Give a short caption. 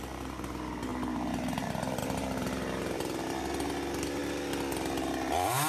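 Two-stroke chainsaw revving high.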